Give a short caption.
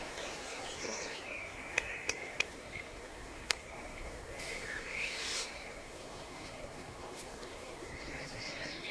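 Outdoor ambience with birds chirping on and off and a few sharp knocks.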